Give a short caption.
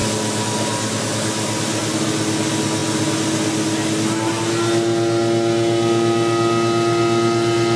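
Vacuum pump on a 2012 Dragon vacuum tank trailer running in vacuum mode, pulling suction through an open discharge valve.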